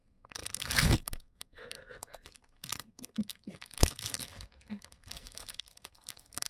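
Clear plastic snack wrapper crinkling and tearing in irregular bursts as it is pulled open by hand.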